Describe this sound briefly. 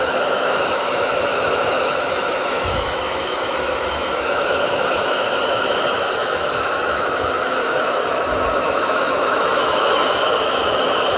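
BaBylissPRO handheld hair dryer running steadily, a continuous rush of blown air over a faint motor hum, shifting a little in tone as it is moved about.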